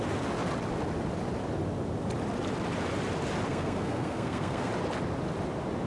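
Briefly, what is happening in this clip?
Small waves washing onto a sandy beach.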